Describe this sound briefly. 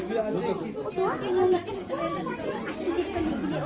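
Several people talking at once, a steady overlapping chatter of voices.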